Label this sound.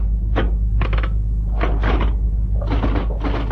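typewriter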